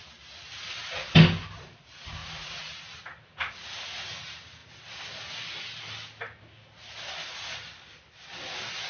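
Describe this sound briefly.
Paint roller on a long extension pole rolled back and forth over a wall, a continuous run of rubbing strokes.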